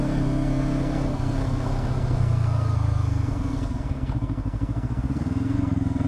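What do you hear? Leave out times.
Yamaha R25's parallel-twin engine running through a Proliner TR1R slip-on exhaust.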